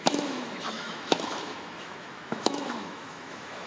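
Tennis rally on grass: racquet strings striking the ball three times, sharp hits roughly a second and a quarter apart.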